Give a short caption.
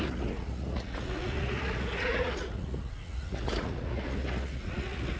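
Mountain bike ridden fast over paved rollers and a wooden ramp: wind rushing on the microphone, knobby tyres rolling on the surface with a hum that rises and falls as speed changes, and scattered knocks and rattles from the bike over bumps and landings.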